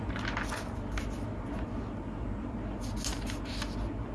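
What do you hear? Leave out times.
Magazine pages being turned by hand.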